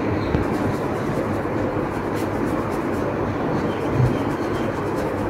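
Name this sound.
paintbrush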